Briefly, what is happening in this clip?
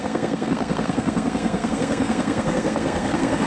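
Two-bladed helicopter flying past, its main rotor giving a fast, even blade chop, with a thin high whine running steadily over it.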